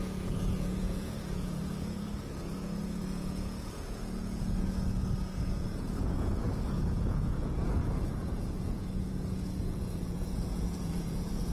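Home-built go-kart's small petrol engine running as the kart is driven, with a steady note that grows louder for a couple of seconds past the middle as it is given more throttle.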